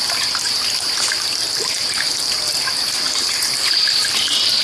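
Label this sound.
insects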